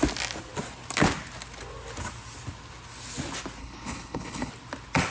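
Cardboard shipping box being opened by hand: rustling and scraping of the taped top and flaps, with several sharp cardboard knocks. The loudest knock comes about a second in, and another strong one near the end.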